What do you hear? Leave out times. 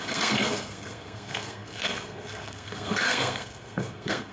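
Cooked rice and moong dal being mashed and stirred in a pressure cooker: soft squishing swells, with a few sharp clicks of a utensil knocking against the pot.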